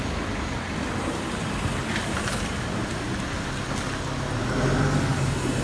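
Distant jet-engine rumble of an Airbus A320-216 with CFM56-5B turbofans passing high overhead, a steady low rumble that swells a little about five seconds in.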